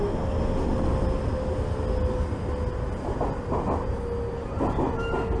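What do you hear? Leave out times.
Electric commuter train heard from inside the car as it slows into a station: a steady rumble of wheels on rail, with a thin motor tone slowly falling in pitch as it brakes.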